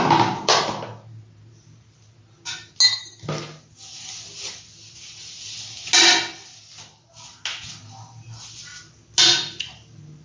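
Scattered clinks, knocks and rustles of things being handled in a small tiled bathroom: a sharp clink with a brief ring about two and a half seconds in, the loudest bump about five and a half seconds in and another near the end.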